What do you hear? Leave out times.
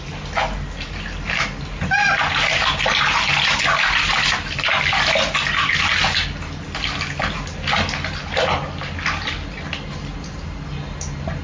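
Soapy water splashing and sloshing in a plastic basin as hands scoop and pour it over a baby monkey being bathed. The splashing comes in several bouts with short quieter lulls between.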